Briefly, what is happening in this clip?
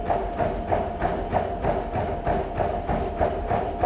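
Rapid, even footfalls striking a treadmill belt at sprint pace over the steady whine of the treadmill motor.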